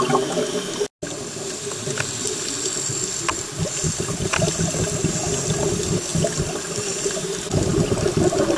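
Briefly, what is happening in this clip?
Scuba diver's breathing heard underwater.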